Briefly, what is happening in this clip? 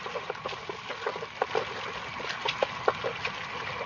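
A utensil stirring a simmering buffalo-wing sauce in a pan: irregular clinks and scrapes against the pan over a low bubbling hiss.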